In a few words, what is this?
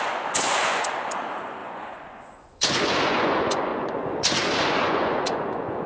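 rifle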